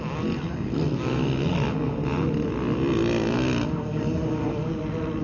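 Off-road racing motorcycles revving hard on a sand track, engine pitch rising and falling as the bikes accelerate and pass.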